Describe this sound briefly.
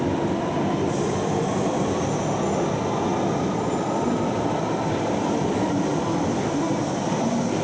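London Underground train on the far platform pulling away, with a steady low rumble.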